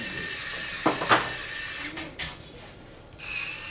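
Cordless electric precision screwdriver whirring as it drives a screw into a drone frame. The whine stops about a second in, followed by a couple of sharp clicks, and a shorter, higher-pitched whir comes near the end.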